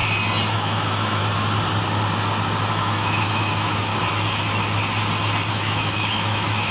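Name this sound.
angle grinder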